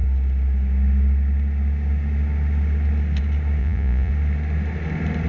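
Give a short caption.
Single piston engine and propeller of a Piper PA-28 Cherokee droning steadily, heard inside the cabin.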